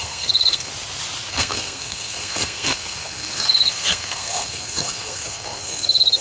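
Ripe rice stalks being cut and bundled by hand, giving scattered crisp snips and rustles. A short, rapid, high chirping trill sounds three times, about every three seconds, over faint steady high insect-like ticking.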